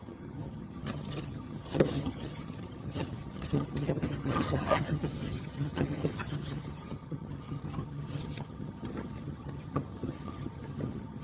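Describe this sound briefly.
A cardboard box being handled and opened by hand: scattered knocks and scrapes of the cardboard.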